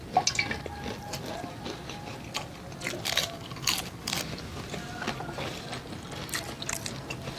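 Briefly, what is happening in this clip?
Close-up mouth sounds of people biting and chewing crunchy fried chicken: irregular crunches and wet chewing clicks, with no steady rhythm.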